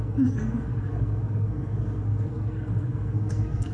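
Steady low hum of room noise with no talking, a brief short vocal murmur about half a second in, and a few faint clicks near the end.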